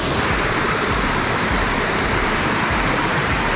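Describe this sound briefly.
Mountain stream rushing over rocks: a steady hiss of white water.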